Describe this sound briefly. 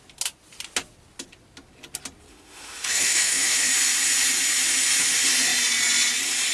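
Scattered metal clinks and knocks as the jaws of a four-jaw independent lathe chuck are handled.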